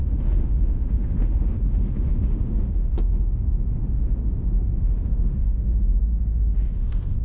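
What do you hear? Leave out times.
Vehicle driving on a gravel road: a steady low rumble of tyres and engine, with a few faint ticks.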